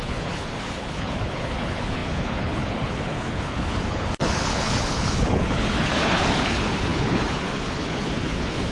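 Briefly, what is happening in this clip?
Sea surf breaking and washing against the rocks at the cliff foot, mixed with wind buffeting the microphone.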